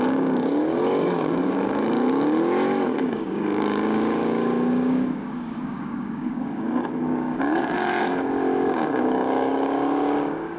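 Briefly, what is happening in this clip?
Car engine revved hard over and over.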